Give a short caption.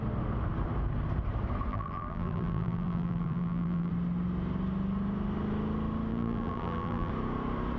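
Race car engine heard from inside the cockpit under racing load, its pitch climbing with acceleration and falling in steps as it slows and shifts down. A steady high whine and road and wind noise run underneath.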